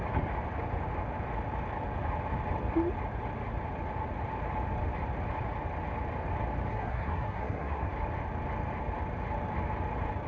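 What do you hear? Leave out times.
TVS Sport single-cylinder commuter motorcycle running steadily at cruising speed, heard from the rider's position as a continuous low rumble with a steady hum above it.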